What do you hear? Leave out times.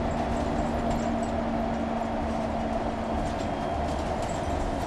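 Cabin noise inside a Scania K360UA articulated bus on the move: its engine and driveline run steadily, with a drawn-out tone slowly sliding in pitch.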